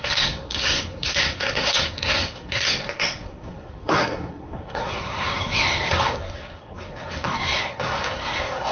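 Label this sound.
pepper mill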